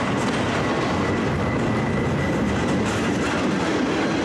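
Double-stack intermodal well cars rolling past close by: a loud, steady rumble of steel wheels on the rails.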